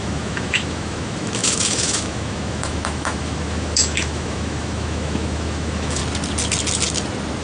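Small plastic jar of glitter sequins being handled and shaken out over a bowl of foam beads and slime add-ins. A short rustle comes first, then several sharp plastic clicks, and near the end a quick patter of sequins falling.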